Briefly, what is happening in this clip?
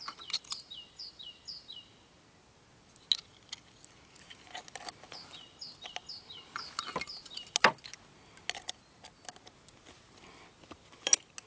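Sharp taps of a hammer on copper being cold-worked into jewelry.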